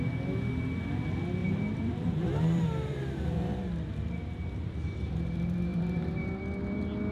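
A tuned Volkswagen Golf Mk3 and an Audi A4 Avant running on a drag strip start line: the engines are revved up and down about two and a half seconds in, then accelerate away with the engine pitch climbing steadily over the last few seconds. A steady high whistle sits over the engine noise.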